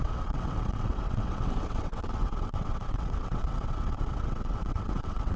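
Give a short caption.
Wind noise inside a motorcycle helmet at road speed, picked up by a microphone beside the rider's ear: a steady rush with heavy low buffeting and a thin high tone running through it. The rider has a windscreen in front and a scarf wrapped around his neck to cut the noise.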